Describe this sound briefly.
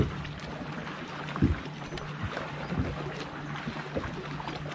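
Electric trolling motor on a bass boat's bow humming steadily, over a soft wash of water and a scattering of light knocks.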